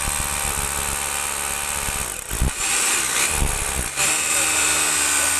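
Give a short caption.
Corded rotary hammer drill boring into a rendered concrete wall with a masonry bit: rapid steady hammering under a high motor whine.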